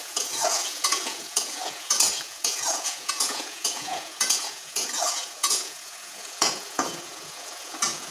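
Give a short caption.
Metal spatula stirring and scraping potato and raw banana pieces around an aluminium kadai while they sizzle in oil with ground spices, the masala being fried until the oil separates.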